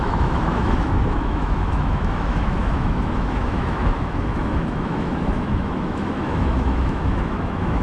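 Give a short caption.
Steady rush of wind and road noise while riding an e-bike, with motor traffic mixed in; a deep rumble dominates throughout.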